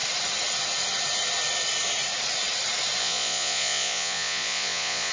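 Dyson Airwrap with its round brush attachment running on high speed, a steady rush of air blowing through the brush and hair.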